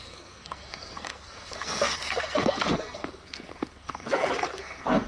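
A hooked fish thrashing and splashing at the water's surface while being played from the bank. The splashing comes in two spells, about one and a half seconds in and again about four seconds in.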